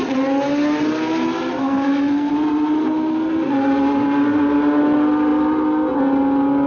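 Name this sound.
motorcycle engine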